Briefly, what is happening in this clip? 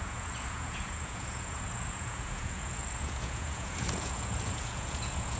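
Insects singing, a steady high-pitched drone that runs throughout.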